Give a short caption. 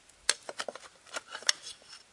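A metal ladle scraping and clinking against a cooking pot as chunks of stewed vegetables and sausage are spooned into a plastic bowl.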